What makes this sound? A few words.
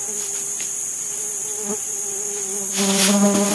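insect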